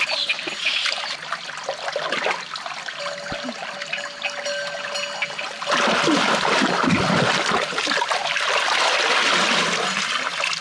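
Shallow muddy stream water splashing and trickling as a woven bamboo fish basket is worked through it by hand. About six seconds in it turns suddenly louder, with rough splashing and then water pouring out through the lifted basket.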